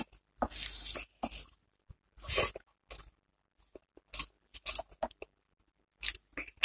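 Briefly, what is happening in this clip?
Close-up sounds of eating rice and curry by hand: chewing with many short, wet clicks, coming in irregular runs with short pauses between them.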